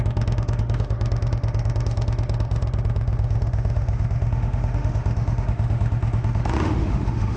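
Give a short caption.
A 2007 Harley-Davidson Road King Classic's 96-cubic-inch V-twin idling steadily, through what the seller takes for aftermarket mufflers.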